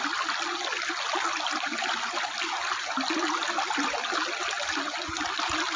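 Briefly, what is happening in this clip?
Shallow rocky stream flowing over and between stones: a steady, even rush of running water.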